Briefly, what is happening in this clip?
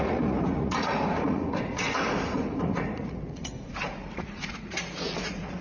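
Steel folding door being worked on by hand.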